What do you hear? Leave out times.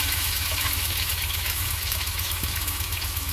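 Chopped garlic, ginger and chilli flakes frying in hot oil in a wok, a steady crackling sizzle.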